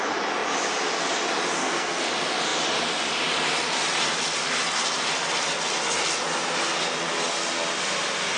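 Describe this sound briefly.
A twin-engine turboprop plane's engines and propellers running loud and steady as the plane lands and taxis.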